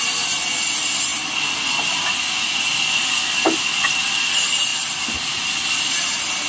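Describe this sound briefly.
Large vertical band saw cutting through a wooden log: a steady, high sawing noise that eases and swells a few times as the wood is fed past the blade, with a couple of light knocks.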